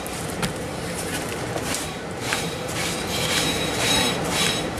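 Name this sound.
aerosol spray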